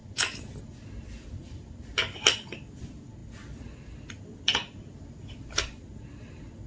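Painted wooden shape pieces knocking lightly against one another and against the wooden peg board as a toddler picks them up and fits them onto the pegs: about six separate clacks, spread out.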